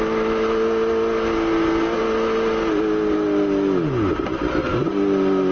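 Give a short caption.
BMW S1000XR motorcycle's inline-four engine running under way, its pitch rising and falling with the throttle and jumping abruptly a few times.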